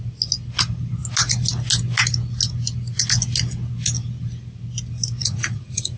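Computer keyboard typing: a run of faint, irregular key clicks over a low steady hum.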